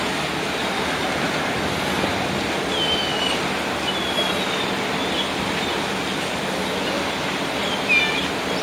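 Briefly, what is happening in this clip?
Steady, even rush of wind and distant boat traffic over open water, with a faint low hum underneath and a few faint, short high chirps scattered through.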